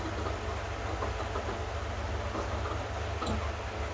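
Large tailor's shears cutting through cloth in a series of snips, with one sharper blade click about three and a half seconds in, over a steady low hum.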